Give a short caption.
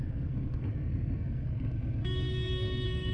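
Harley-Davidson V-twin motorcycle engine running steadily while riding.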